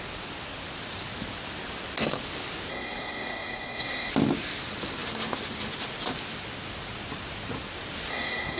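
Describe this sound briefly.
A few sharp clicks and taps of metal being handled.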